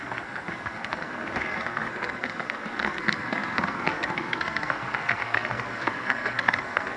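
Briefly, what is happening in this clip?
HO-scale model train rolling on its track, heard close to the rails: a steady rattling clatter of metal wheels with many small clicks over rail joints and turnouts.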